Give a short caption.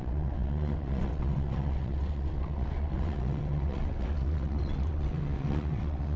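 A city tram running along its track, heard from aboard: a steady low rumble of wheels and running gear with faint rail clicks.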